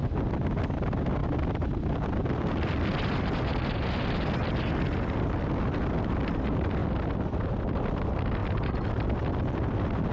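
Motor trike engine running steadily at cruising speed on the open road, buried under heavy wind buffeting on the microphone, which swells for a couple of seconds about two and a half seconds in.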